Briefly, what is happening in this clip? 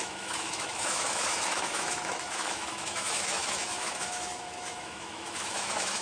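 Hart Pro upright vacuum running over carpet and sucking up crunchy small debris, which rattles and crackles into it over a steady motor hum.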